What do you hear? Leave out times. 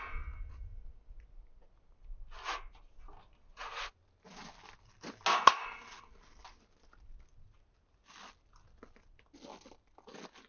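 Scattered crunching and rustling handling noise.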